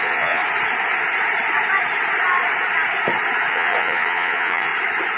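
Steady rush of river water flowing over rocks, an even hiss that holds at the same level throughout, with faint voices far off.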